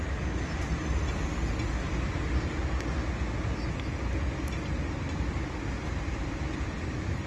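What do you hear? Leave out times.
A tram approaching from a distance along grass-covered track, under a steady low rumble of outdoor noise that slowly eases.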